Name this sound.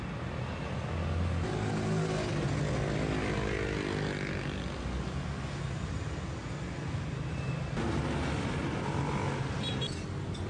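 vehicle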